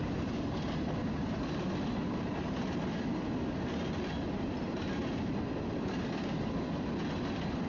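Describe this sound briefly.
Freight train's hopper and coal cars rolling past at close range: a steady loud rumble with wheels clicking over the rail joints.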